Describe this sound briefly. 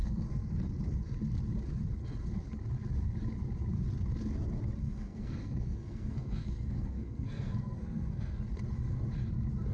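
Steady low rumble of a cyclocross bike riding over rough ground, with wind buffeting the microphone.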